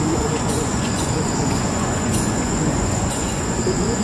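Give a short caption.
Insects shrilling in a steady, unbroken high whine.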